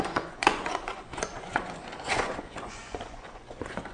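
Cardboard retail box being handled and its taped end flap prised open: rustling and scraping cardboard with a few sharp clicks, the loudest at the very start.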